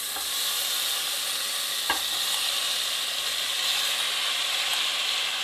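Marinated paneer cubes sizzling in hot mustard oil in a kadhai: a steady frying hiss that starts suddenly as they go in, with a click about one and a half seconds in.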